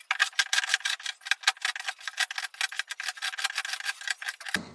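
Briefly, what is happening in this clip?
A steel-bladed hand tool chipping and scraping at a block of hardened gypsum plaster.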